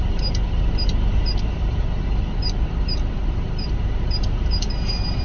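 Steady low road and engine rumble inside a moving car's cabin, with a light, regular ticking about three times a second.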